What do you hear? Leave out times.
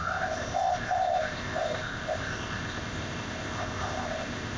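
A dove cooing.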